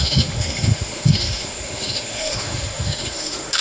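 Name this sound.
insects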